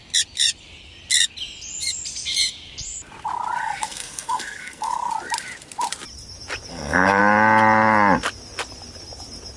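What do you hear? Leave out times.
A run of animal calls.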